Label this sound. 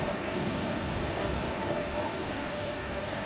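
tram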